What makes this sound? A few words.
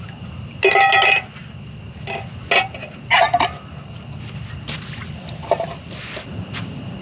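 cookware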